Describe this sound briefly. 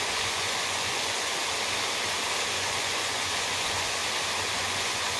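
Steady rush of water from Apple Orchard Falls, a waterfall cascading down a couple hundred feet, an even unbroken roar of falling water.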